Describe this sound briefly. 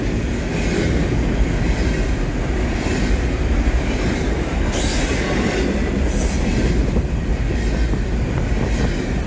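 Double-stack container freight train rolling past close by: a steady, loud rumble of steel wheels on the rails.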